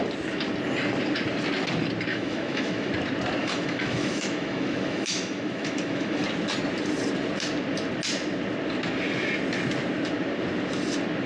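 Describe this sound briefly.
A steady low hum under about a dozen irregular sharp clicks and knocks of tools and materials being handled.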